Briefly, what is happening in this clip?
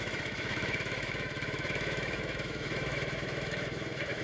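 Quarter midget race car's small single-cylinder engine running steadily, heard from on board the car as it drives around the track.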